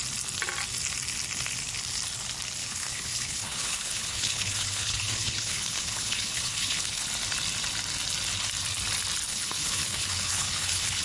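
Whole trout and halved tomatoes sizzling in oil in a frying pan on a gas stove: a steady, dense crackle of frying.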